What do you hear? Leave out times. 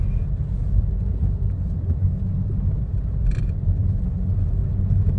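Car driving on a wet road, heard from inside the cabin: a steady low rumble of engine and tyres, with a few light ticks.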